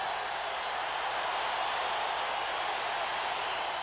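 A steady, even rushing noise, mostly in the upper-middle range, without voices, tones or distinct hits.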